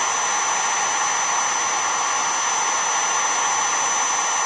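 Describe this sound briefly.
Trim router on a Mostly Printed CNC running at speed while its bit cuts into foam board: a steady high-pitched motor whine with a thin high whistle over it.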